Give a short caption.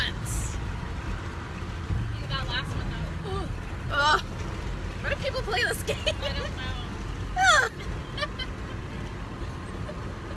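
Steady road and engine rumble inside a moving car's cabin, with brief wordless vocal sounds from the people in it scattered through.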